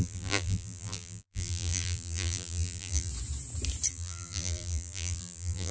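Soft, scattered crackling and rustling as a dead chicken is plucked by hand on a bed of dry fallen leaves: feathers pulled out and dry leaves shifting under the hands.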